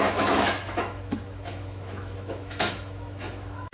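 Kitchenware being handled: a quick cluster of clattering knocks and clinks, then a few scattered lighter knocks, over a steady low hum.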